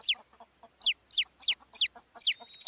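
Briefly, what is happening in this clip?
Kittens meowing.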